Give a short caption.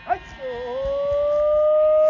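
Sheep bleating: a few short bleats.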